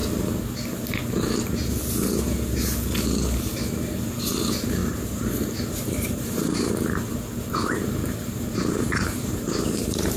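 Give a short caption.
A kitten purring steadily and softly.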